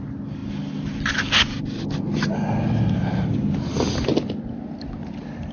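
Camouflage jacket fabric rubbing and scraping against a body-worn action camera as the wearer shifts, with sharper scrapes about one and a half seconds in and again about four seconds in, over a steady low hum.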